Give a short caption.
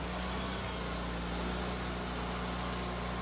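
Wood-Mizer LT40 band sawmill's engine running steadily.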